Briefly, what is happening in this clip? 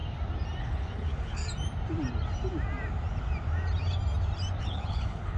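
Birds calling.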